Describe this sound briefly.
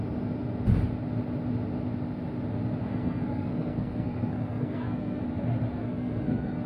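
Electric commuter train running at speed, heard from inside the carriage: a steady rumble of wheels on rails under a constant low hum.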